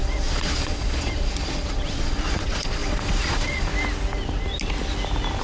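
Wind rumbling on the microphone at the riverbank, with a few faint short bird chirps and two sharp clicks about two and a half and four and a half seconds in.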